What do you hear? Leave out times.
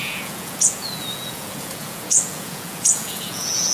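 Birds chirping in short, high notes.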